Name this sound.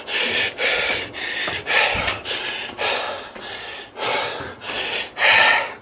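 breathing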